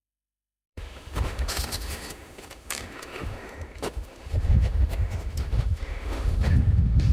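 Footsteps crunching and trekking-pole tips clicking on loose rock and scree, in irregular sharp knocks that start about half a second in. Wind buffets the microphone with a low rumble that grows stronger near the end.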